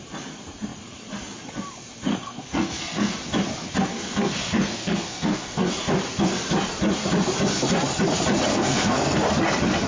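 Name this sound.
steam locomotive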